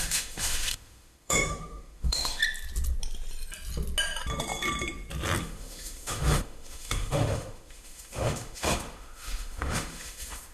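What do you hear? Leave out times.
A potato masher mashing boiled egg whites in a glass bowl: rapid knocks and scrapes against the glass.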